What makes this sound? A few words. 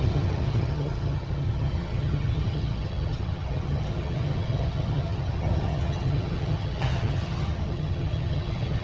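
freight train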